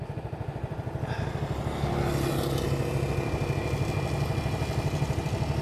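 Small scooter engine running while riding, with a fast, even throb.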